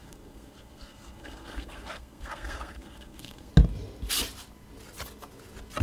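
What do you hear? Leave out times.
Card stock being handled and slid about on a cutting mat, with short papery rustles and scrapes.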